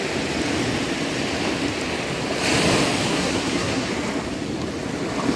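Sea surf washing on the beach, a steady rush with one louder wave about two and a half seconds in.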